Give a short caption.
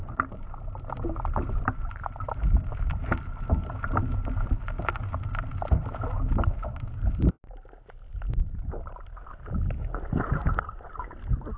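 Underwater water noise on a submerged action camera: a continuous muffled low rumble of water moving against the housing, with many small clicks and knocks.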